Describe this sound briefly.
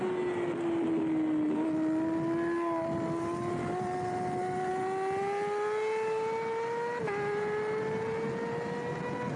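Yamaha R6 600cc inline-four race bike engine at racing speed, climbing in pitch as it accelerates and falling away under braking, with small steps in pitch at the gear changes.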